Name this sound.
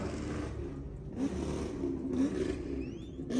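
car engine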